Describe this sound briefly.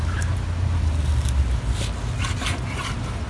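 Kitchen knife cutting raw wild pork on a wooden cutting board: irregular taps and scrapes of the blade through the meat and against the board, over a steady low rumble.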